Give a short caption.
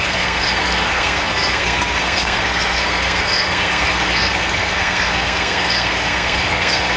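Steady low hum and hiss of aquarium equipment.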